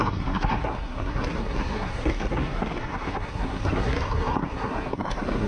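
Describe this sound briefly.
Wind buffeting the microphone while riding a mountain bike fast down a trail, mixed with the bike's tyres and frame knocking and rattling over the rough ground.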